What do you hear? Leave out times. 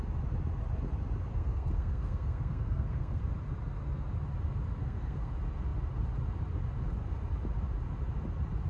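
Steady low rumble of a car driving on a snow-packed road, heard from inside the cabin: engine and tyre noise.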